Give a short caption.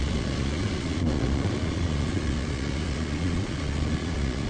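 Diesel burner firing after ignition: its blower fan and oil flame make a loud, steady noise.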